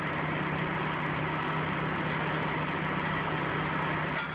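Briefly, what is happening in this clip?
Crane engine running steadily under load as it hoists a rooftop air-conditioning unit, a constant low hum over a broad mechanical drone.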